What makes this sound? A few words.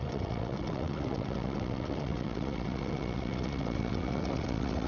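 motorcycle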